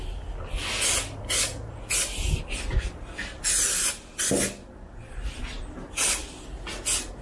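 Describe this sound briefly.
Aerosol can of 3M Hi-Strength 90 spray adhesive hissing out in many short bursts, one after another, as upholstery fabric is coated.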